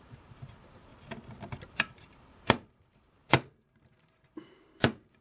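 Mercury sewing machine foot pedal being bumped and pushed to snap its metal cover over the base: a few light clicks, then four sharp knocks spaced roughly a second apart as the cover's angled bump-outs are forced over the end.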